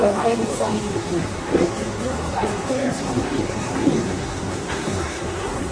Essen-Karnap, Deutschland - Alt Carnap
Alt Carnap, Karnaper Str. 112, 45329 Essen